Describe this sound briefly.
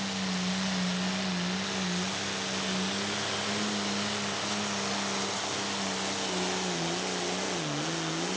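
International Harvester 1066 hot farm pulling tractor's 466-cubic-inch diesel engine running wide open under load as it pulls the sled.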